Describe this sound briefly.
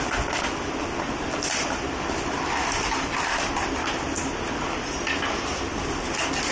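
Plastic blister packaging of a modelling-clay set crackling and rustling as it is handled and pulled open, with scattered small clicks of plastic pieces.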